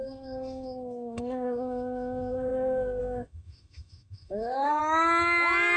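Two cats in a standoff, yowling threats. First a long, steady low yowl lasts about three and a half seconds. After a short pause comes a louder yowl that rises and wavers in pitch, with a second cat's voice overlapping it near the end.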